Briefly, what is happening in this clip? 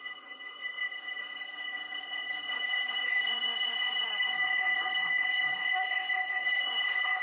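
Dutch level-crossing warning bells ringing rapidly and steadily while the barriers lower.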